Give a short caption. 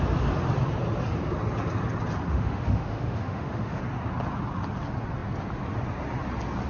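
Road traffic: cars passing one after another on a nearby road.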